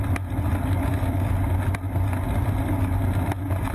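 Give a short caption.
Steady low rumble of wind and road vibration picked up by a seat-post-mounted GoPro Hero 2 on a moving bicycle, with a few faint knocks from bumps in the road.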